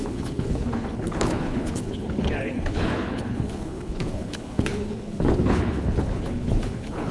Soundscapes > Indoors
The sound of steps on the stairs. Voices in the background. Sound recorded while visiting Biennale Exhibition in Venice in 2025 Audio Recorder: Zoom H1essential